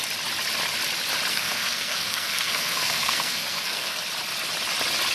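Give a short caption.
Fish pieces deep-frying in hot oil in a stainless steel pan: a steady, even sizzle.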